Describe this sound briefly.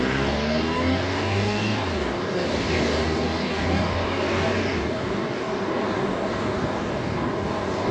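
Motorcycle engine pulling through the gears on the move, its pitch rising in several runs, under a heavy rush of wind noise.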